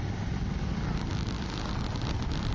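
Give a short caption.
Motorbike riding through slow, congested street traffic: its engine running under a loud, steady rumble of road and wind noise.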